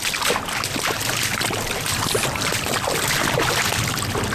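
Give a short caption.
Footsteps wading through floodwater standing over grass: irregular splashing and sloshing with each step.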